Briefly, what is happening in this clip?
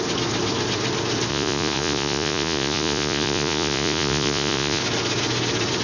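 LG mega-capacity top-load washing machine filling, played sped up.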